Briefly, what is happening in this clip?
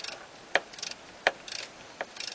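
Ratchet wrench with a 10 mm socket clicking faintly in quick runs of ticks while tightening the thermostat housing bolts, with a few sharper single metal clicks.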